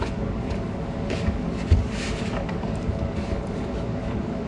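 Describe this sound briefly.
Hands mixing and squeezing shaggy bread dough in a plastic bowl, with scattered knocks and taps of the bowl against the counter.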